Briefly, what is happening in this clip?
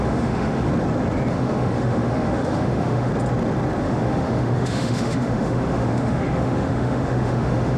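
Steady flight-deck noise of a Boeing 737-300 on final approach: airflow and engine drone with a constant low hum.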